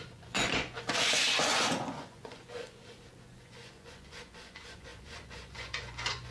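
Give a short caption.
Open-end wrench clicking and knocking against the oil tank drain plug of a Harley-Davidson Ironhead Sportster as the plug is loosened.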